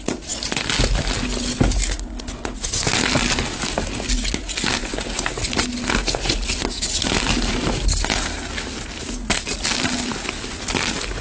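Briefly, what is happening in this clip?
Hands squeezing and crushing soft blocks of dyed gym chalk, the powdery chalk crunching and crumbling between the fingers in dense, irregular crackles, with a few very brief pauses.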